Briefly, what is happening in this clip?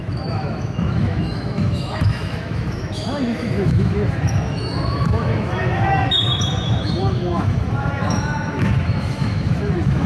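Basketball game in a big gym: the ball bouncing on the hardwood floor, sneakers squeaking, and players and spectators calling out, all echoing in the hall.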